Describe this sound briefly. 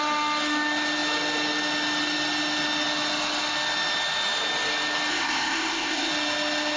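A 1325 CNC router's spindle milling a clear acrylic sheet: a steady high-pitched whine over the hiss of the cutter chipping the plastic, running loud and unbroken.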